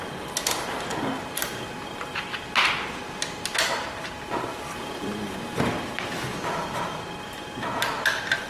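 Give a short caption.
Irregular small metallic clicks and taps from a wing nut, washer and bolt being handled and fitted on the aluminium bracket and grid of a TV aerial, some taps with a brief metallic ring.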